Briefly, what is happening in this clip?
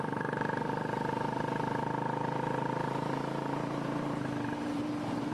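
Motorcycle engine running at road speed, mixed with wind and road noise.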